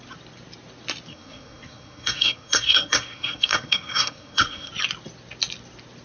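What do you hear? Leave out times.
Metal fork clinking and scraping against a plate.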